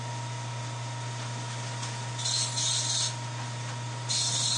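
Steady hum of a large-format sublimation printer that is still switched on and running, with a thin constant whine over it. Two short hissing noises of about a second each come about two and a half and four and a quarter seconds in.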